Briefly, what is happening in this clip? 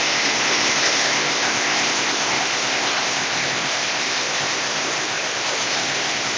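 Heavy rain falling steadily on pavement, earth and a street: a dense, even hiss that keeps up without a break.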